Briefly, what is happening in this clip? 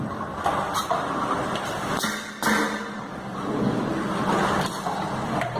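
Automatic soda bottle filling machine running.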